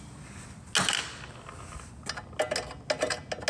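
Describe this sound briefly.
Cordless drill/driver spinning out the screws that hold a headlight projector.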